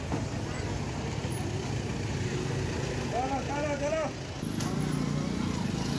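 Motor vehicle engines running amid street noise, with a voice calling out about three and a half seconds in.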